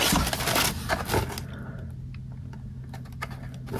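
Handling noise from a cardboard paint box and cellophane-wrapped paint tubes: a second or so of rustling and clicking, then a few scattered light taps.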